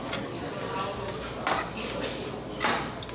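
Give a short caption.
Steak knives and forks cutting and scraping on metal platters, with three sharp clinks of cutlery against the plates, over a murmur of restaurant voices.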